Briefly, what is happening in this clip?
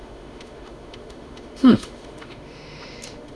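A person quietly chewing a bite of steak over a steady low room hum.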